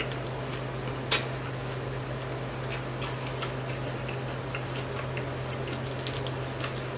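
Crispy fried tilapia being eaten by hand: scattered small crackles and clicks as the crisp skin is bitten and picked apart, with one sharp crunch about one and a half seconds in. A steady low hum runs underneath.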